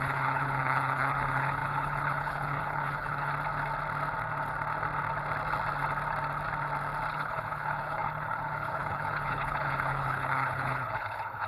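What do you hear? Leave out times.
Side-by-side UTV engine running steadily while driving over sand.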